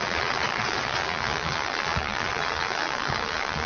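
Concert audience applauding: a steady, even wash of many hands clapping, fairly quiet.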